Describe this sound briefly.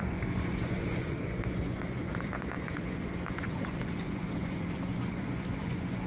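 Reef aquarium equipment running: a steady low hum of pumps under water trickling and bubbling.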